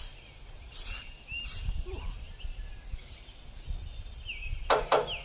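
Small birds chirping repeatedly over a low background rumble, with a few knocks from handling around the portable sawmill, two sharper ones near the end.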